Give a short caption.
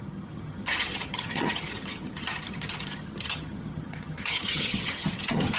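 Crinkle toy crackling and rustling in irregular bursts as kittens bat and chase it.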